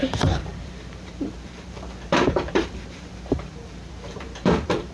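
Plastic water bottle being flipped and landing, making several short knocks and thuds; the loudest about four and a half seconds in.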